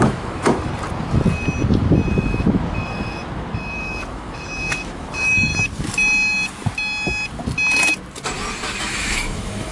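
Subaru Impreza warning chime, a clear high beep repeating about twice a second for several seconds, louder near the middle and stopping shortly before the end. It comes after two sharp clicks of the car door being opened and some rustling as someone gets in. A short rush of noise follows the chime near the end.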